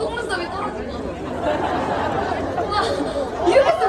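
A performer talking to the audience through a stage PA system, over the chatter of a large crowd.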